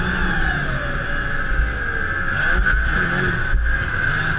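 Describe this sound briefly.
Snowmobile engine running at speed, its pitch rising and falling as the throttle changes, with a steady high whine and a low rumble underneath.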